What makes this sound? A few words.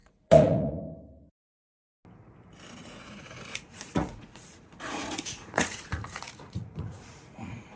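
cardboard box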